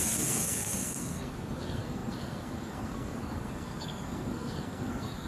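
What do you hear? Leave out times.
SM42 diesel locomotive and its train of hopper wagons rolling away: a low rumble with a steady high hiss over it, slowly fading.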